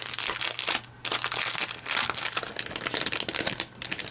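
Clear plastic sleeve crinkling as sheets of stickers are handled and slid out of it: irregular rustles with a short pause about a second in.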